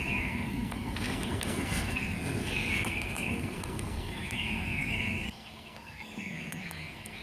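A deer calling: four short calls a couple of seconds apart, the last one fainter.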